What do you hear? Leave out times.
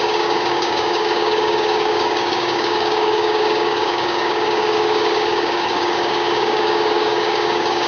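Small-gauge home-movie film projector running: a steady mechanical whir of its motor and film transport with a constant hum.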